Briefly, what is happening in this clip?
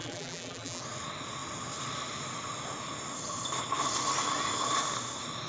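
Dental implant motor's handpiece running with a steady whine as it threads a mini dental implant into the upper jawbone, over the hiss of a suction tip.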